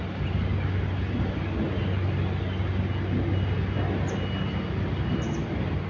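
A machine running steadily: a low, even hum under a constant rushing noise, with a couple of faint high ticks about four and five and a half seconds in.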